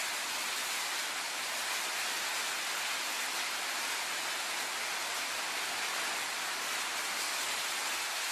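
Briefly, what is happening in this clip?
Steady heavy rain: a dense, even hiss with no single drops standing out.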